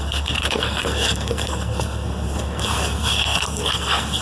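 Paper catalogue pages being handled and turned: faint rustling with small clicks, and a page flip about three and a half to four seconds in.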